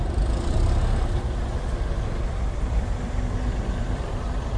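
Steady low rumble of motor vehicle engines running, with no sharp events.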